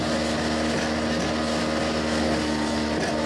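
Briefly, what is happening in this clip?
Motorboat engine running steadily at cruising speed, with the rush of water spray and wind noise.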